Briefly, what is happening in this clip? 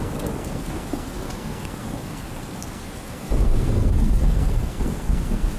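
Rain falling steadily, with rolls of thunder rumbling low several times.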